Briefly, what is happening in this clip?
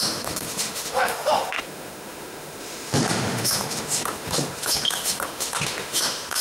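Table tennis ball being struck back and forth.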